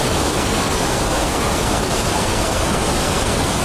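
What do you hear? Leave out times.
Loud, steady rush of a large waterfall close by.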